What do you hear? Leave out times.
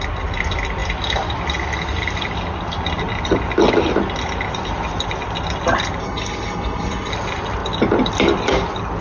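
Coffee dripping through a V60 paper filter.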